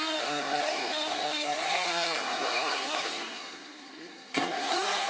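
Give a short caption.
Two-stroke chainsaw running at full throttle as it cuts into a palm trunk, its pitch wavering as the chain bites.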